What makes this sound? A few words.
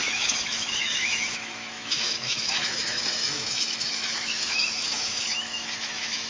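RC car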